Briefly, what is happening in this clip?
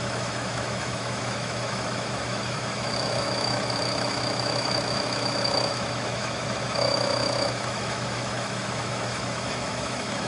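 Small milling machine starting up and running steadily while an end mill takes another pass around the hex flats of a muzzleloader breech plug.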